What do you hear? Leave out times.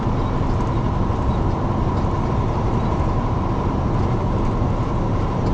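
Large truck's diesel engine drone and road noise at steady cruising speed, heard inside the cab.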